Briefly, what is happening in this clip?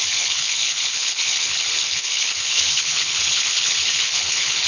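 Chicken pieces frying in hot oil with browned curry powder in a frying pan, a steady sizzle.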